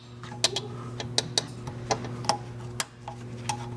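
Irregular sharp metallic clicks and taps as a flat-head screwdriver pushes a steel snap ring, bit by bit, into its groove around the pressed-in ball joint in a BMW E39 rear wheel carrier. A steady low hum runs underneath.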